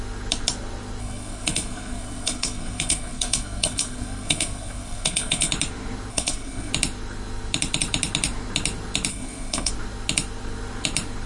computer mouse clicking
office, mouse, clicking